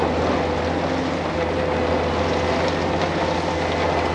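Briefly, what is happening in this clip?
Heavy diesel machinery running steadily, a Hitachi hydraulic excavator working beside a dump truck.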